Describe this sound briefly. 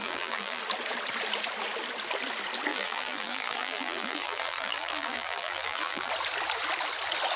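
Shallow stream running over stones, with splashing and trickling as a plucked chicken is rinsed by hand in the current.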